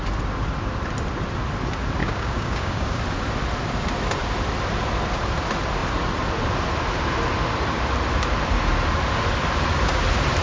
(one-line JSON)
{"title": "Avenue Jean Jaurès, Paris, France - Confinement après la pluie, sur le balcon", "date": "2020-05-01 14:40:00", "description": "Line Audio CM4 ORTF recording\nOn balcony 5th floor after rain", "latitude": "48.88", "longitude": "2.38", "altitude": "62", "timezone": "Europe/Paris"}